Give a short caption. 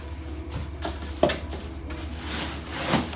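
Cardboard packaging being handled: scrapes, rustles and several short knocks as box flaps and cardboard corner guards are pulled away from a plastic-wrapped item.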